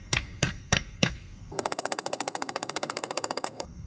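A claw hammer tapping a step wedge into the top of an axe handle where it sits in the axe head's eye, five quick strikes about three a second. After that comes about two seconds of rapid, even clicking, some twenty a second, that stops abruptly.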